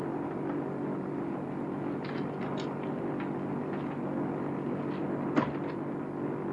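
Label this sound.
airplane engine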